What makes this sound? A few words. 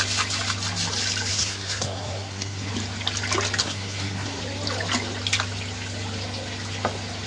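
pouring salt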